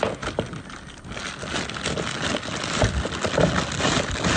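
Hand-tightening a socket on a car battery's hold-down bolt: a few light clicks and knocks of metal on metal, with plastic sheeting crinkling.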